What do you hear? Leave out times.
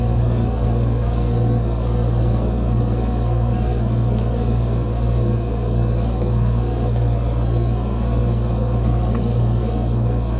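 Window air conditioner running: a steady low hum with fan noise, and a few faint ticks.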